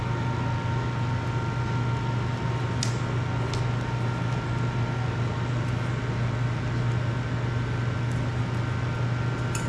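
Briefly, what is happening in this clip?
A steady low hum that holds at one level throughout, with a few faint steady higher tones over it and a handful of faint light clicks scattered through.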